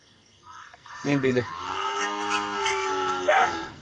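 A dog barks once about a second in, then gives a long, slightly falling howl of over two seconds, with a sharp bark near its end.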